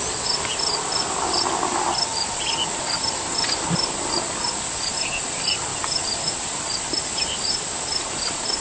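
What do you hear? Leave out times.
Steady high-pitched drone of insects, with a quick, regular train of short chirps from another insect.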